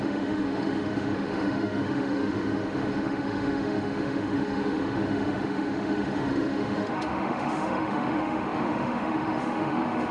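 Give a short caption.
Cabin noise inside a Boeing 757 in flight: a steady rush of jet engines and airflow, with several steady whining tones.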